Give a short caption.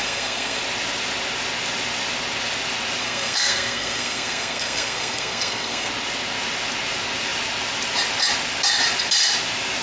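Onion slices sizzling in hot oil in a metal pot, a steady hiss, while a metal spoon clinks and scrapes against the pot.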